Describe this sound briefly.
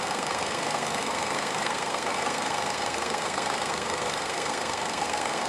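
Home-movie film projector running steadily, a constant mechanical running noise with hiss.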